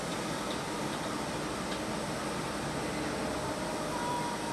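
Diesel engines of crawler excavators running steadily, a dense mechanical drone, as an excavator is loaded onto a flatbed truck.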